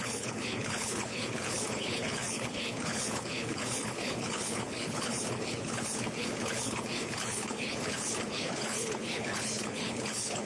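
JBZ OC12 paper cup making machine running at high speed: a steady, rapid mechanical clatter of evenly repeating strokes, a few a second, over a constant motor hum.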